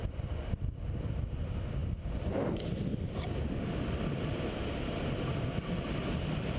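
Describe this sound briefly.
Steady rush of wind over the camera microphone and longboard wheels rolling on asphalt during a fast downhill run, with a few brief knocks.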